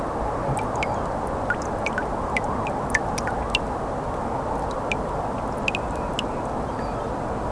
Kaunas, Lithuania - Melting ice plates dripping
Water dripping from the melting ice plates on the shore of Neris river. Recorded with ZOOM H5.
Kauno miesto savivaldybė, Kauno apskritis, Lietuva, 23 February